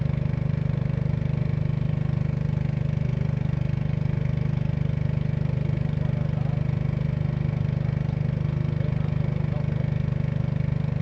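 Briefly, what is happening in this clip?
Water-pump engines running steadily with a low, even hum, drawing water to irrigate fields dried out by a long drought.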